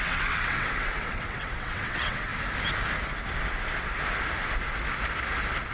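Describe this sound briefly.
Wind rushing over the microphone of a bicycle descending at speed, a steady hiss with a low rumble underneath.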